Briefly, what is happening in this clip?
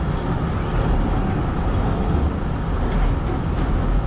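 Hanshin 5500-series electric commuter train running, heard from inside the front of the car.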